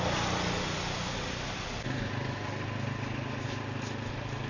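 Motorboat engine running steadily with a low hum over a hiss of water and wind; its pitch steps down slightly about two seconds in.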